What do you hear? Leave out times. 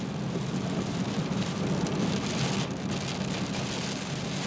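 Heavy rain pelting a car's windshield and body, heard from inside the car over a steady low rumble.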